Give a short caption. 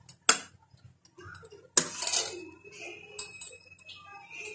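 Metal ladle clinking and scraping against a steel cooking pot as rasmalai is scooped out of the milk, with a dozen or so sharp, irregular clinks.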